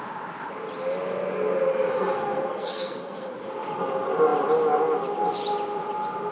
Deer rut - Brame Cerf
OKM II binaural capsules
ZoomH5
Senheiser MKE600
cerfs, animals, ambient, deer, field-recording, nature